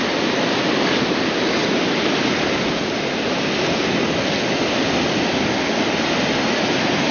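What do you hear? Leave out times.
Ocean surf: small waves breaking and foam washing up a flat sand beach in a steady rush.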